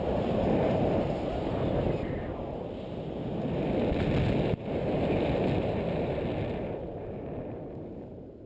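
Wind rushing over the camera microphone as a paraglider flies acro turns: a loud, low roar of airflow that swells and eases several times with the speed of the manoeuvres.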